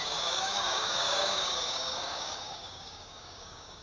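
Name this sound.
drone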